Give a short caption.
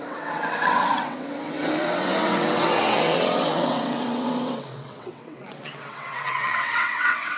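Cars drifting through a track corner, one after another: engines revving up and falling back, with long tyre squeals as the rear tyres slide.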